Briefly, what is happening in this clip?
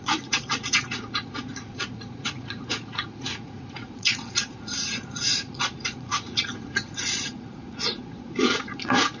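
Close-miked eating sounds: fingers squishing rice and steamed pomfret in a ceramic bowl and dabbing into sambal, with a spoon in the rice and chewing, heard as many small wet clicks and smacks.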